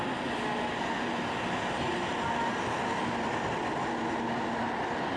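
N700A Shinkansen train pulling out of the station, its cars rolling steadily past close by: a continuous rumble of wheels on rail with a faint hum.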